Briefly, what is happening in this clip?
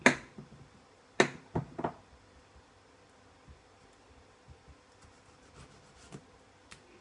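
Kitchen knife cutting a tomato, its blade knocking sharply on the cutting board.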